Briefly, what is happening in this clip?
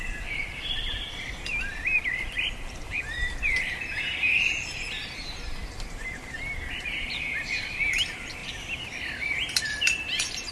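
Songbirds chirping and twittering, a busy stream of short rising and falling calls, over a low steady rumble.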